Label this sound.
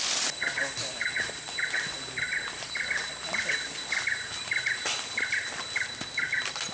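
footsteps, chirping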